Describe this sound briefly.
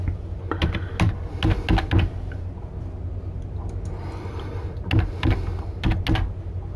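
Typing on a computer keyboard.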